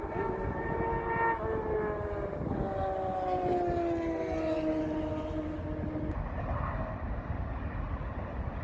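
A siren-like wail with overtones sliding slowly downward in pitch and dying away about six seconds in, over a steady low rumble.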